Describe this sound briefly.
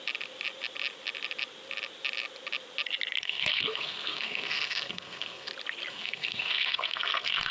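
Water rushing and crackling against an underwater action camera's waterproof housing as it is pulled through the water on a fishing line behind a lure.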